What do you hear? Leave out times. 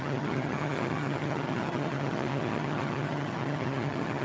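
R142 subway train standing at the platform with its doors open: a steady low hum over an even rushing noise, with no motor whine or wheel noise.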